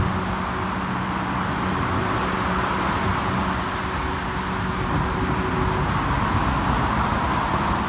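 Steady rush of distant road traffic, with a low hum underneath that fades out about halfway through.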